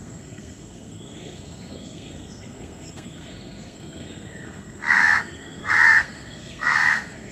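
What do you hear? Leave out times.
A crow cawing.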